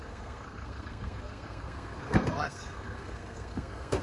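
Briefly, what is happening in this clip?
Toyota Hilux engine idling steadily, with a few sharp clicks and knocks from the truck's body as the bonnet is released and raised.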